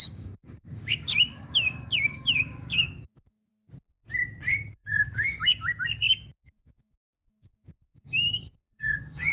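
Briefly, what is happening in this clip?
Greater green leafbird (cucak ijo) singing.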